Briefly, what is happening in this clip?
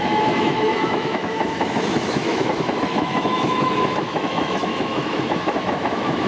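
c2c Class 357 Electrostar electric multiple unit pulling away and accelerating across a level crossing: its traction motor whine rises steadily in pitch as it speeds up, over the clatter of wheels on rails. A steady high tone sounds through the first part and stops.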